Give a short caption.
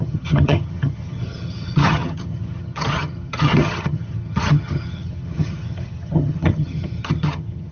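Hand-cranked Brother drum carder with fine carding cloth.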